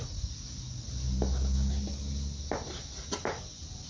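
A kitchen knife slicing sheep liver on a plastic cutting board, the blade clicking against the board about five times, two of them close together near the end, over a low rumble.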